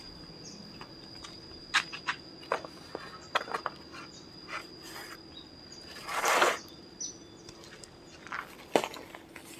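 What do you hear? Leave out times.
Woven bamboo trays rustling and scraping as they are carried and set out to dry.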